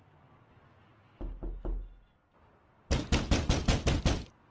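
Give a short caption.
A few light taps and a dull thump.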